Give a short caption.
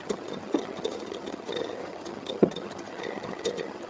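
Honda CBR1000F crankshaft and its drive chains being handled and lifted toward the crankcase: scattered metallic clicks and chain-link rattles.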